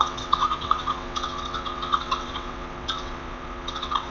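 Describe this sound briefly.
Computer keyboard typing in several short bursts of quick clicks with pauses between, over a steady electrical mains hum.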